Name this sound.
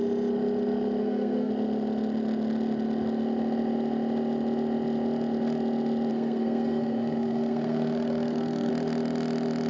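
motorcycle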